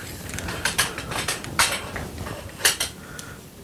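A light stand being raised and its flash-and-reflector tilt bracket adjusted: light mechanical rattling with three sharp clicks about a second apart.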